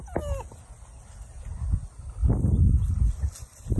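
A retriever puppy gives one short, high whine that falls in pitch, just after a sharp click near the start. About halfway in, low rumbling and scuffing noise begins.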